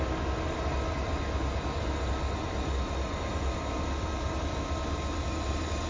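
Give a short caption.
Idling diesel-electric freight locomotives, a GP38-2 among them.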